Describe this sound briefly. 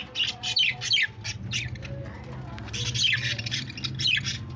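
Budgerigars chattering and squawking: runs of short, high chirps and squawks, with a low steady hum underneath.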